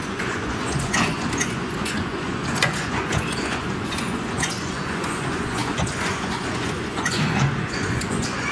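Multi-slide CNC wire-forming machine running, with repeated sharp clacks every second or so as its tool slides strike and bend stainless steel wire into snaps, over a steady mechanical noise.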